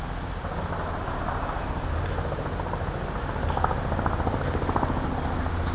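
Footsteps through dry leaf litter over a steady low rumble.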